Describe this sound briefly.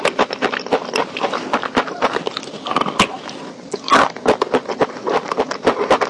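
Close-up crunching and chewing of a thin, brittle, dry sheet of food: rapid crackling and snapping bites with a few short pauses.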